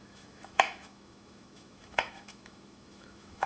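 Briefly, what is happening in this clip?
A kitchen knife slicing a tomato into rounds, each cut ending in a sharp knock of the blade on a wooden cutting board.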